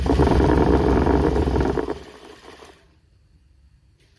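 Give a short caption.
Juki industrial lockstitch sewing machine stitching fabric in two runs.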